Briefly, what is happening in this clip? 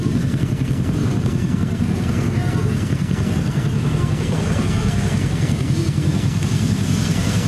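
A steady low engine drone under the chatter of a crowd.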